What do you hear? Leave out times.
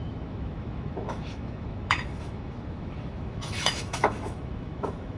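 Glass bottle and drinking glass clinking and knocking on a table as they are handled: a few scattered light clinks.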